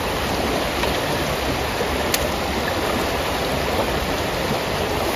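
Steady rush of flowing creek water, with one faint click a little over two seconds in.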